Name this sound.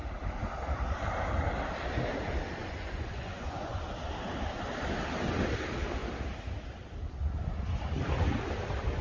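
sea waves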